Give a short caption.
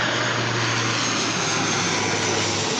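An airplane passing overhead.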